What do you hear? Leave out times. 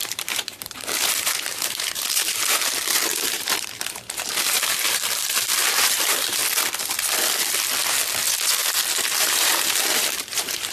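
Plastic trading-card pack wrappers crinkling and tearing as Panini Mosaic packs are ripped open one after another, the crackle coming in waves with short breaks between packs.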